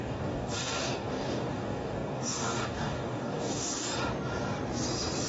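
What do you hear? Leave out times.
A man breathing out hard with each dumbbell rep.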